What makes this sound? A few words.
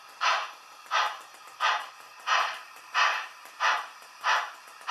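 model steam locomotive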